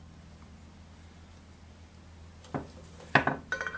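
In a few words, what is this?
hand tools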